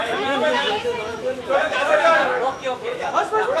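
Several people talking over one another: overlapping chatter of voices in a large room.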